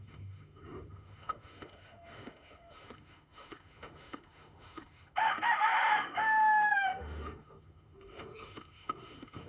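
A rooster crowing once: a drawn-out call of about two seconds starting about halfway through, falling in pitch at the end. Faint scattered clicks and knocks come before and after it.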